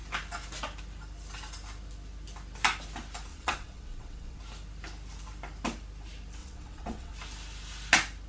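Scattered small clicks and taps of cable connectors and plastic parts being handled and plugged in at the open back of an LCD TV, the sharpest about two and a half seconds in and near the end, over a low steady hum.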